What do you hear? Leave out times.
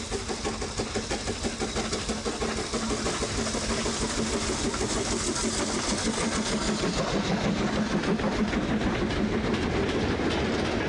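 BR Standard Class 9F 2-10-0 steam locomotive passing.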